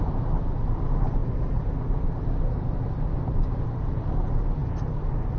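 Steady low rumble of a moving vehicle, picked up by a phone's microphone.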